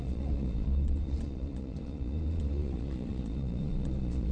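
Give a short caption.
Steady low rumble inside an Airbus A320's cabin on the ground, with scattered faint clicks.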